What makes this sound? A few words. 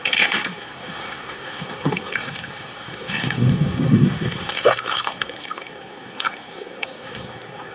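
water, clay pots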